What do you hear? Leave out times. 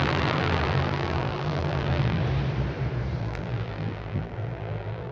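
Aircraft landing on the airstrip.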